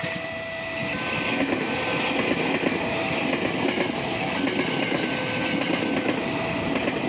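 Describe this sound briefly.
Ex-Tokyo Metro 6000 series KRL electric commuter train passing close by, its wheels rumbling and clattering over the rails.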